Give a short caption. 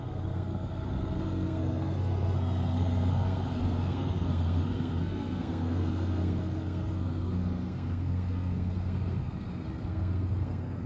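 Komatsu SK 820 skid-steer loader's diesel engine running as the machine drives and turns, its note shifting with load a few times, with a thin higher whine above the engine sound.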